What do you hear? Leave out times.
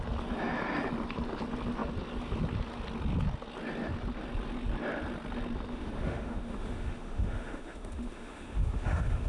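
Mountain bike riding down a dry dirt trail: tyre rolling noise and wind on the microphone, with a steady low hum and several heavy thumps as the bike hits bumps.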